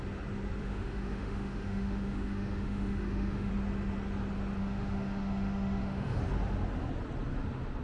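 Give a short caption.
Night-time city street ambience.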